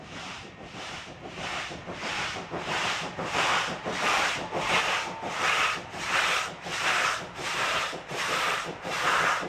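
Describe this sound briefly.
Steam locomotive working hard with a heavy freight train on a climb.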